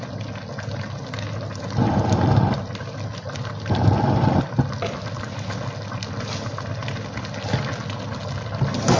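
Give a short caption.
Meat being stirred in a large aluminium pot on a gas stove: a spoon scrapes and knocks against the pot over a steady background hiss.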